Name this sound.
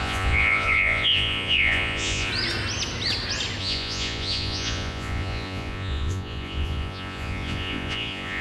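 bird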